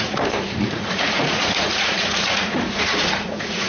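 Bible pages being leafed through: a run of short, irregular paper rustles and flicks.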